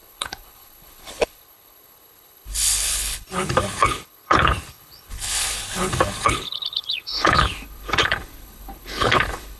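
Rusty iron squealing and creaking in a string of sharp strokes, with bursts of scraping between them, as an old iron lever and grille are worked by hand. It starts about two and a half seconds in, after near quiet with a couple of faint clicks.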